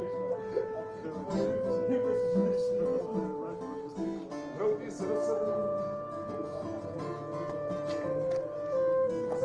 vernisage on Ukradená galerie calm deep autumn midnight - vernisage on Ukradená galerie calm deep autumn midnight
Every last Sunday of the month in the midnight there is an opening in Stolen gallery in Český Krumlov